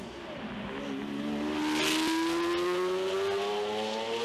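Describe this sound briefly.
Lamborghini Aventador's V12 accelerating hard.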